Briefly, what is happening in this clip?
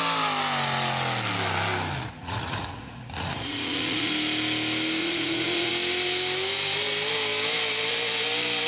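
Engines of 4wd Modified pulling trucks running hard at high revs while dragging a weight sled.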